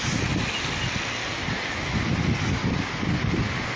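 Steady outdoor background noise: wind buffeting the microphone in an irregular low rumble, over an even hiss.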